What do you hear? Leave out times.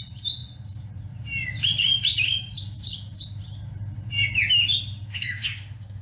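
Cape robin-chat singing.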